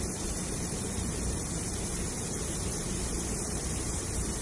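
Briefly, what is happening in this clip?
Steady, even hiss with a low rumble from a pot of chicken cooking on the stove.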